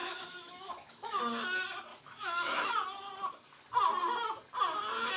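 Newborn baby crying in a series of about five wails, each about a second long, with short breaths between.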